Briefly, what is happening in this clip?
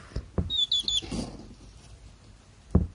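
A male hedgehog's quick run of about four high, squeaky chirps, made as he smells his mate's scent, among a few soft thumps as he noses around.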